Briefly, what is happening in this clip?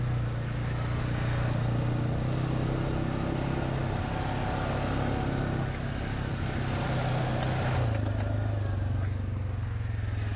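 ATV engine running steadily while riding slowly over a dirt trail.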